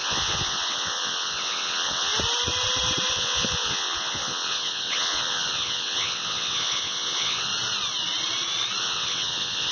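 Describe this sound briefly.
Power drill boring a pilot hole into a TV's steel chassis.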